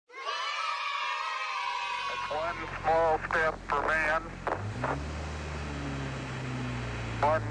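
A 1993 Ford Aerostar's engine runs with a steady low hum that swells about four and a half seconds in as the van runs in the garage. A person's voice is heard briefly over it a couple of times.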